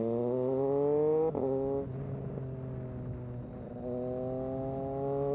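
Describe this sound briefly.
Triumph Street Triple RS 765's three-cylinder engine through an SC Project S1 exhaust, heard from the saddle while riding.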